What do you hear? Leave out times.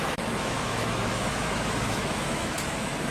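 Steady background noise with a low mechanical hum, like a running engine amid street traffic.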